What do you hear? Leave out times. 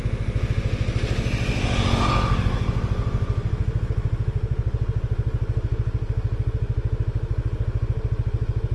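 Motor scooter engine idling steadily while stopped.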